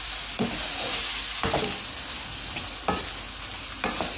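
Onions, tomatoes and spices sizzling in oil in a nonstick kadai while a wooden spatula stirs them, with about five knocks of the spatula against the pan.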